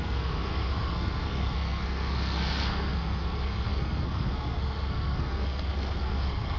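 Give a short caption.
Wind buffeting the microphone over the steady running of a motorbike riding along a road.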